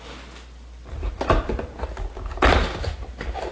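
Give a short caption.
Panini Prizm football card hobby box being opened and its foil packs torn open: crinkling and tearing of the wrappers.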